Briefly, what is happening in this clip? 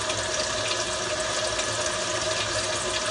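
Kitchen faucet running cold water steadily, heard from the cabinet under the sink, with a steady hum underneath.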